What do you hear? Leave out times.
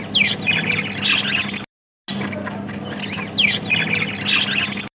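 A flock of budgerigars chattering and chirping, with quick falling chirps, over a steady low hum.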